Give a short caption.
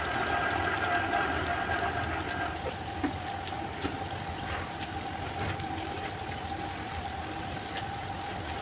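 Squares of half-cake dough deep-frying in oil in a pan.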